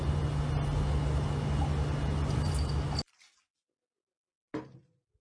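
Steady low hum that cuts off abruptly about two and a half seconds in, followed by near silence broken by two short clicks.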